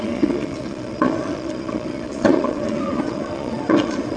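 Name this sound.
tennis ball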